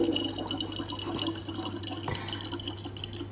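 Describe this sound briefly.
A thin stream of water running faintly from a tap into the neck of a plastic water bottle, with a few small drips and splashes scattered through it.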